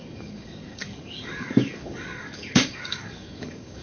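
Close-up eating sounds: chewing a mouthful of rice and fish, with a few sharp mouth clicks, the loudest about two seconds in and another nearly a second later.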